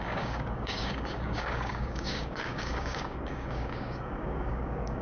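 Soft rustling and a few light clicks, with a sharp click about half a second in, over a low steady room hum.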